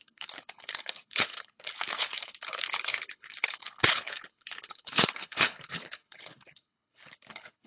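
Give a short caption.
A gold-foil trading card box and its wrapping being torn open by hand: repeated irregular ripping and crinkling of foil and cardboard, with short pauses between rips.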